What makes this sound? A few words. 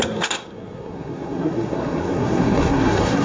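handling noise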